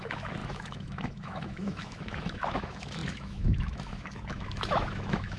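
Paddles of an inflatable kayak dipping and splashing in lake water in irregular strokes about a second apart, with water lapping at the vinyl hull over a steady low rumble.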